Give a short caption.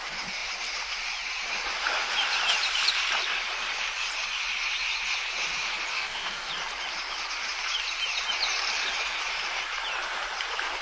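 Natural bush ambience: a steady chorus of calling creatures, with many short bird chirps scattered throughout.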